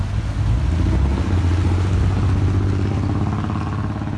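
Jeep Wrangler's engine running steadily as it drives through a creek, with water splashing around its tyres.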